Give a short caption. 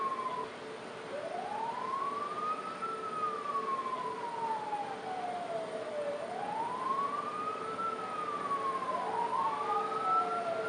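Airport fire trucks' sirens wailing over and over, each wail rising quickly and falling slowly.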